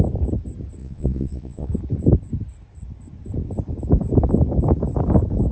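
Outdoor field sound of rustling and wind buffeting the microphone, uneven and crackly, with a faint high tick repeating about four times a second.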